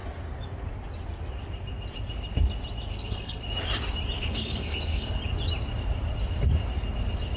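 Outdoor trackside ambience: wind rumbling on the microphone, with scattered bird chirps and a thin, steady high whistle through the middle. Two dull thumps, the second louder, come about two and a half and six and a half seconds in.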